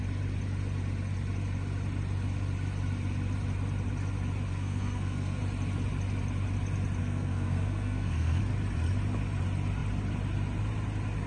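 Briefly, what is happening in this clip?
Kubota diesel engine of a WOLF WE15 mini excavator running steadily, its drone swelling at intervals as the hydraulics load it while the arm and bucket dig.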